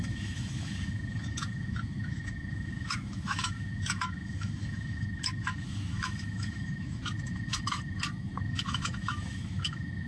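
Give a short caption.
Irregular sharp clicks and taps as small camping gear is handled, over a steady low hum and a faint steady high tone.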